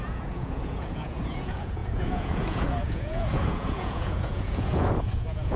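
Wind buffeting the microphone and the rolling rumble of inline skate wheels on an asphalt pump track as the skater rides, with faint voices of people nearby.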